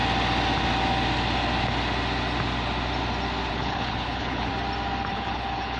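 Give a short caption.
Massey Ferguson 375 tractor's diesel engine running steadily while it pulls a spring-tine cultivator through the soil.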